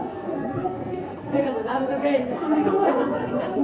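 Several people talking at once: overlapping chatter of voices throughout, with no one voice clear.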